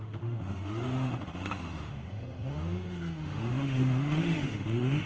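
Off-road 4x4 engine revving up and down repeatedly under load as the vehicle climbs out of a mud pit, with a sharp knock near the end.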